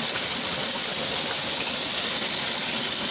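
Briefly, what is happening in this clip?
Forest stream's small waterfall and cascade rushing and splashing steadily over mossy boulders.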